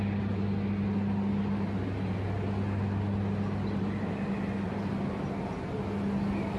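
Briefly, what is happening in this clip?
A ferry's engines running steadily: a loud, even low drone with a constant hum.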